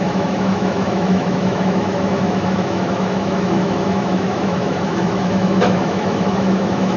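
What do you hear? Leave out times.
Steady drone of ship's engine-room machinery with a strong low hum, loud and unchanging.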